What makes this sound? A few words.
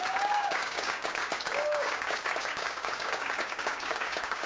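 audience applause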